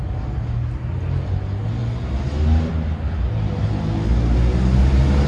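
Suzuki Swift's engine approaching out of sight, growing steadily louder, its pitch climbing in the second half as the car accelerates toward the camera.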